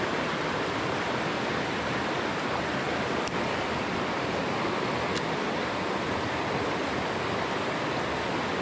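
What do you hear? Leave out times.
Steady rushing of shallow river rapids over rocks.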